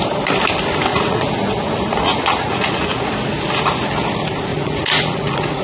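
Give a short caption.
Irregular sharp clicks and light crackles of a small cardboard medicine box and its packaging being handled and opened.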